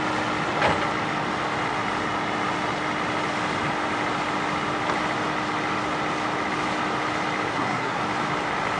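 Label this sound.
backhoe loader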